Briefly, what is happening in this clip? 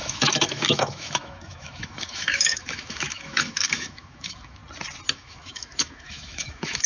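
Irregular metallic clinks and rattles of small metal parts being handled, such as seat-belt hardware, bolts and washers: about a dozen sharp clinks, spaced unevenly.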